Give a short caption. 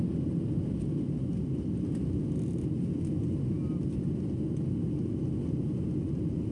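Cabin noise of a Boeing 737-700 during its takeoff roll and climb-out: the CFM56-7B turbofans at takeoff thrust give a loud, steady, deep rumble.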